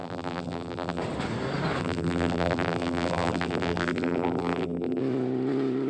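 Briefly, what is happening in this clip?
Rally car engines at full throttle on a gravel special stage.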